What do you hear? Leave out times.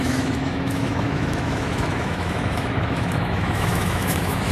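Road noise inside a car at highway speed.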